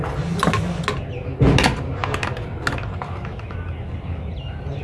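Sharp clicks and taps of steel pliers against a plastic switchboard plate and the brass terminal nut being tightened on it, a few irregular strikes with the loudest a little under two seconds in, then some lighter clicks.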